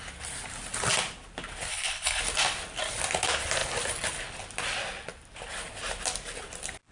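Crinkling and rustling of something being handled, with several sharp crackles, cutting off abruptly near the end.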